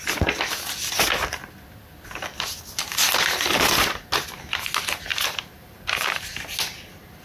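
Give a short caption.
Paper rustling and crinkling as notebook pages, sticky-note flaps and folded paper foldables are lifted and turned by hand, in irregular bursts with short silent pauses and a few sharp taps.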